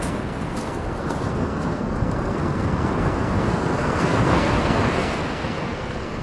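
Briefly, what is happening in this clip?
Sea surf breaking along a shingle beach.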